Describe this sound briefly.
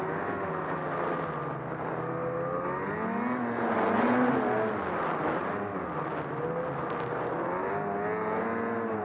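Ski-Doo Summit XM snowmobile engine running under load through deep powder, its pitch rising and falling continually with the throttle.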